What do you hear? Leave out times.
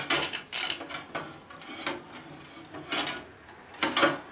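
A dish being lifted out of a microwave and handled: scattered sharp clinks and knocks of crockery.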